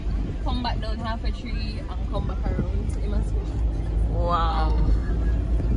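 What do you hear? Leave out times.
People talking inside a moving car over the steady low rumble of its engine and tyres on the road, heard from within the cabin.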